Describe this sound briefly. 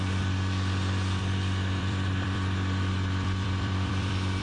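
Small outboard motor running steadily, pushing an inflatable boat across choppy water.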